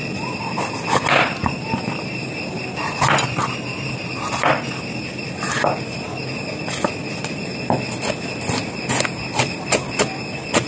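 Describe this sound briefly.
Large chef's knife cutting a yellow bell pepper on a wooden cutting board.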